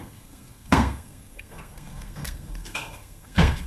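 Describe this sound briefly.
Light clicks and taps on the hard plastic track and ball of a Catit Play Circuit cat toy as a kitten bats at it.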